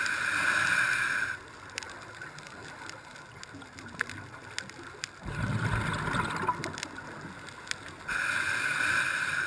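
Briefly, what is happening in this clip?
Scuba diver breathing through a regulator underwater.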